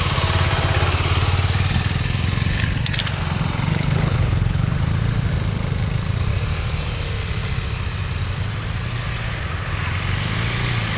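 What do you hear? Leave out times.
Several KTM Adventure motorcycles' single-cylinder engines running at low revs on a grassy off-road trail.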